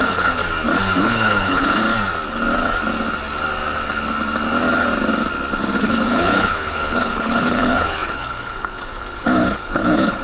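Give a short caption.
Two-stroke dirt bike engine revving up and down as it rides a trail, with knocks and rattles from the bike over rough ground and a steady high whine underneath.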